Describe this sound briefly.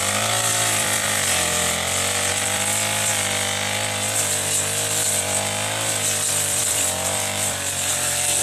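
Backpack four-stroke brush cutter with a Chinese-made Honda-type engine running fast while cutting tall grass and weeds.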